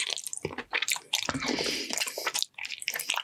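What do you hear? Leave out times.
Close-miked wet, squishy chewing and biting of gelatinous braised ox foot in a spicy sauce, with sticky mouth sounds.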